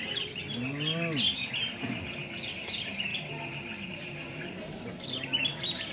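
Small birds chirping and twittering in quick, high calls, thickest in the first half and again near the end. A person's voice makes one short rising-and-falling sound about a second in.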